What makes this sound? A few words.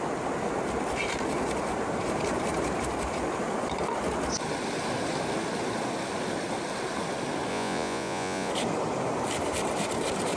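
outdoor ambience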